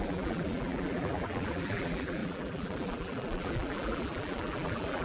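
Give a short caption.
Small sea waves breaking and washing up the sand at the water's edge, a steady rush of surf. Wind buffets the microphone with a low rumble and a few brief thumps.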